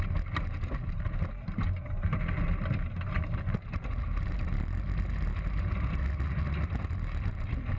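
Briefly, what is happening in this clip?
Competition robot driving, heard from a camera mounted on it: a loud, steady low rumble of motors and drivetrain with frequent knocks and rattles.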